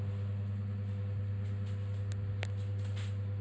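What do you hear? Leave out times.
A steady low hum throughout, with several short flurries of clicks and crackles from a kitten playing: balls rattling in a plastic ball-track tower toy and a plastic sheet crinkling.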